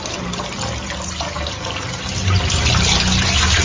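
Water poured from a clay jug splashing onto a flat earthenware dish. It is a steady pouring splash that grows louder about two and a half seconds in as the stream thickens.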